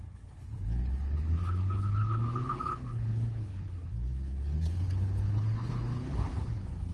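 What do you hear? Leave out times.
Muscle car burnouts.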